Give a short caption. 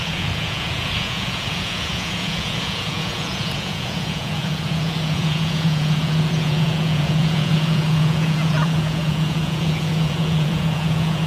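An EVA Air Airbus A321 jet airliner's engines running at taxi power as it taxis past and turns onto the runway.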